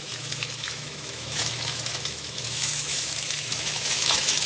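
Chicken seekh kababs sizzling in a little hot oil in a non-stick frying pan, with a fine crackle of many small pops that grows a little louder about two and a half seconds in. A steady low hum runs underneath.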